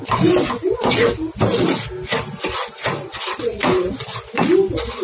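Steel spoon stirring and scraping semolina around a pan as it roasts in a little ghee: a run of irregular gritty rasping strokes, with a sharper knock about three and a half seconds in.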